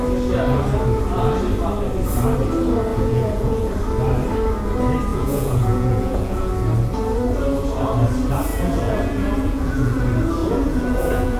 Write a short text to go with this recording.
öz urfa ocakbasi, altenessener str. 381, 45326 essen